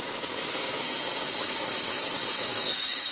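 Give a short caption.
Corded electric drill running at speed, spinning an empty spool to wind fishing line off a spinning reel: a steady high whine that wavers a little.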